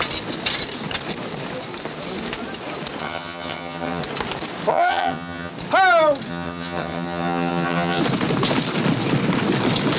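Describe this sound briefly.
Scattered knocks and tack noise of mounted men and horses.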